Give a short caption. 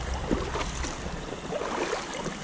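Footsteps wading and splashing irregularly through a shallow, rocky-bottomed creek, with the water moving around them.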